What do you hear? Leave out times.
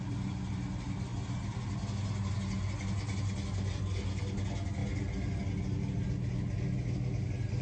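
Car engine running steadily with a low-pitched exhaust note.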